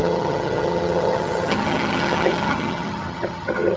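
Zeny portable top-load washing machine running: its motor hums and rises in pitch over the first second and a half as the drum turns. A few short knocks come near the end.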